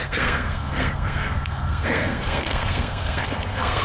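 Soft rustling and a few light clicks of a paragliding harness's straps and buckles being handled, over a steady low rumble.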